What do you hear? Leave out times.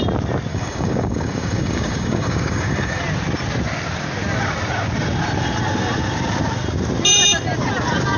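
Busy street traffic heard from a moving vehicle: steady engine and road noise.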